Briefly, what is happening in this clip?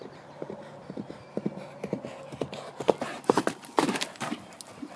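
Horse's hooves beating on dirt at a gallop.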